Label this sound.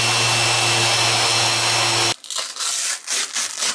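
sander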